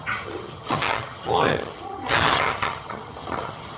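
A door being pushed open and banging shut, the bang the loudest sound, about two seconds in. A voice calls out briefly just before the bang.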